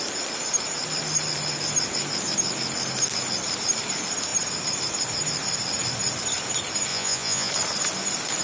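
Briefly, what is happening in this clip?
A steady, high-pitched chorus of insects chirping in fast even pulses.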